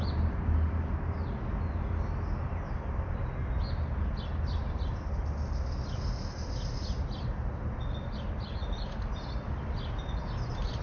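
Wild songbirds calling with many short, high chirps scattered throughout, and a longer high trill about five and a half to six and a half seconds in, over a steady low rumble.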